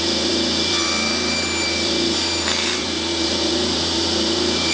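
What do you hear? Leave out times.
Table saw spinning up and running with a steady whine and low motor hum while it cuts a drilled board.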